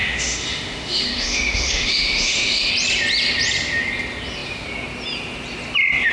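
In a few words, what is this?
bird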